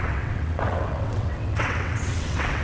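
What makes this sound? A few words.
jai alai ball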